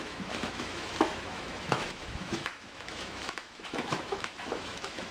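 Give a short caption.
Plastic bubble wrap on a parcel crinkling and crackling as it is cut open with a knife and picked and pulled apart by hand, in many short, irregular scrapes and rustles.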